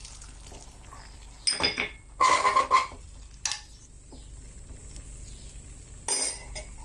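A metal utensil clinking and knocking against a clay cooking pot in several short bursts, one of them with a brief metallic ring.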